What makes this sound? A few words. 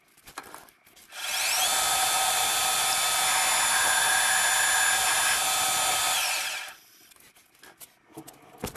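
lathe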